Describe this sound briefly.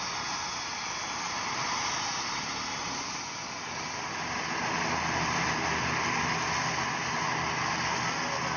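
Twin turboprop engines of an ATR 72-600 airliner running on the ground, a steady high turbine whine over the noise of the turning propellers.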